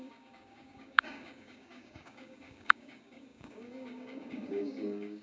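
Soft pitched whining: a short steady whine at the start and a wavering one in the last two seconds. Two sharp clicks come between them, about a second and a half apart.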